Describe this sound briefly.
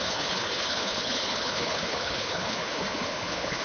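Waterfall.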